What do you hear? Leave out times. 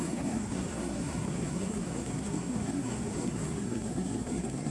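Boeing 737-200's Pratt & Whitney JT8D turbofan engines running loud and steady, heard inside the cabin over the wing with a deep rumble, as the jet rolls onto the runway for takeoff.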